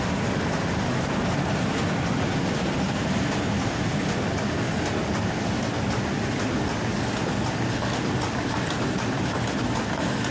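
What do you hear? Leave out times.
Autobond Multi 76 thermal laminator with Heidelberg feed head and flying-knife cross cutter running at production speed, laminating 5 mil PET film on both sides and cutting sheets flush at about 4600 sheets an hour. Steady mechanical clatter.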